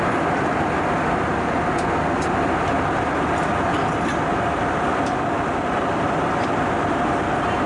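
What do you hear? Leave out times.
Steady in-flight cabin noise of an Airbus A320-232, engine and airflow noise with a constant hum and no change in level.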